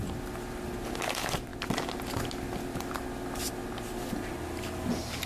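An American Shorthair cat eating powdered supplement from a ceramic bowl: licking and clicking against the bowl in short crackly bursts, the busiest about a second and a half to two and a half seconds in.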